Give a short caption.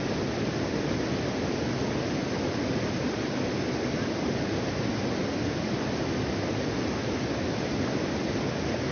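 Shallow stream flowing over rocks and gravel, a steady rushing of water.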